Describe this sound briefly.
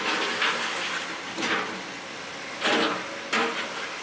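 Excavator working: a steady rushing hiss with repeated clanks and rattles.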